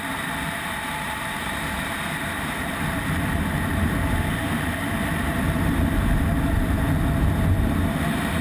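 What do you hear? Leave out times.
F-16 jet fighter heard from inside the cockpit in flight: a steady mix of engine and airflow noise with several constant whining tones.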